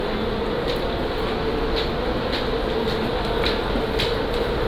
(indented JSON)
{
  "title": "Tainan Station, 台南市東區 - Footsteps",
  "date": "2017-02-18 09:16:00",
  "description": "From the station platform, Footsteps, Through the underground passage, Go to the station exit",
  "latitude": "23.00",
  "longitude": "120.21",
  "altitude": "22",
  "timezone": "GMT+1"
}